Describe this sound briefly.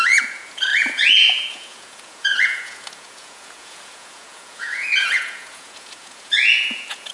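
Cockatiel chicks calling in the nest box.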